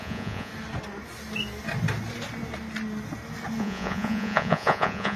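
Hydraulic stump shear working a tree stump: the carrier machine's engine and hydraulics drone steadily, rising and falling in pitch under load. About four and a half seconds in comes a quick run of sharp, loud cracks as the stump's wood gives way.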